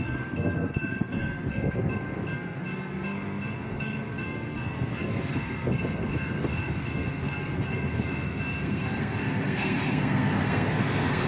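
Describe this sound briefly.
Railroad grade-crossing warning bell ringing steadily while a BNSF freight train approaches, its horn sounding several times.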